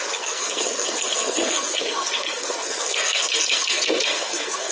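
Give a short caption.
Birds chirping and trilling in a busy chorus, with a high thin insect-like buzz that comes and goes in short spells.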